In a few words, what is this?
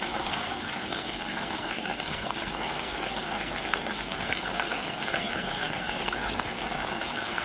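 simmering liquid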